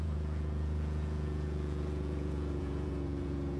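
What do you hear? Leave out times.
Vehicle engine running steadily, heard from inside the cab.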